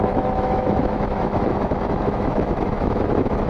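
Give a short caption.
Inline-four sport motorcycle engine running at steady cruising revs, heard from the rider's seat over a constant rush of wind and road noise.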